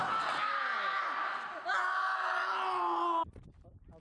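A crash as a man is thrown onto a galvanised metal trash can, followed by two long loud screams, the second slowly falling in pitch, cut off suddenly about three and a half seconds in.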